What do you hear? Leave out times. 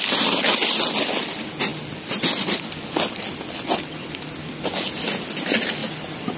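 Hand tools digging into dry, stony soil around a tree stump's roots: scattered scrapes, knocks and crumbling earth.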